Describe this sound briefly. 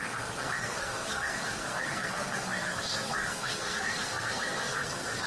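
Outdoor wildlife ambience: a dense, fast-pulsing chorus of calling animals runs steadily throughout.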